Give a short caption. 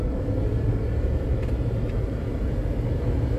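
Honda Acty kei truck's small three-cylinder engine on its stock exhaust, heard from inside the cab as a steady, loud low drone.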